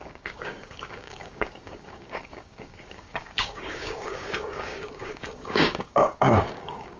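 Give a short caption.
Close-miked chewing and mouth sounds of a man eating fried chicken.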